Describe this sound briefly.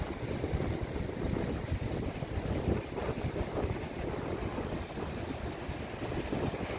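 Rough sea surf breaking and washing over a rock shelf, surging louder and softer, with strong wind buffeting the microphone.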